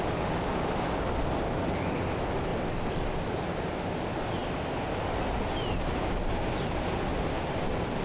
Soundscapes > Nature
Wind, Distant Sea, Palm Leaves, Birds
birds, Distant, field-recording, italy, leaves, nature, Palm, sand, Sea, soundscapes, wind